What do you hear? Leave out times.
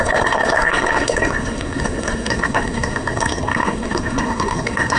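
Brewed black tea pouring from the Ninja Hot and Cold Brewed System's brew basket into a ceramic mug as a splashing trickle.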